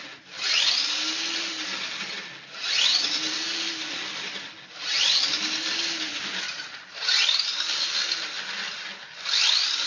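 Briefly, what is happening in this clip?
Electric drive motor of a four-wheel-drive RC car spinning its wheels up and back down under a servo test program that cycles the speed controller between full reverse and full forward.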